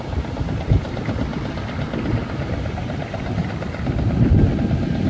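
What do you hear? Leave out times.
Tractor engine running steadily.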